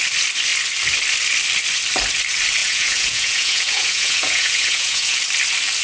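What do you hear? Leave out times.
Ground-beef seekh kebabs sizzling steadily as they fry in a little oil over medium heat, with a few light taps now and then.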